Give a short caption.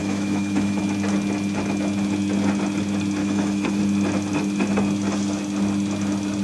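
Daewoo front-loading washing machine running during its wash: a steady motor hum with many light clicks and water sloshing as the drum turns the laundry.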